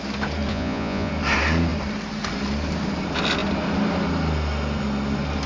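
Off-road 4x4's engine running at low speed under load, its pitch shifting up and down as the throttle changes. A few times, brush and branches scrape and crackle against the body.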